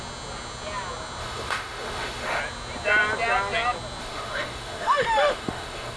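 A slowpitch softball bat hitting the pitched ball: one sharp crack about a couple of seconds in, followed by players' voices shouting.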